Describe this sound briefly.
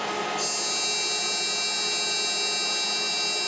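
AC TIG welding arc on aluminum buzzing steadily.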